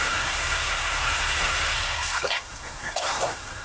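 A low, steady rumble, of the kind an idling engine or wind on the microphone makes, that drops away about two and a half seconds in. Faint snatches of voices come in the second half.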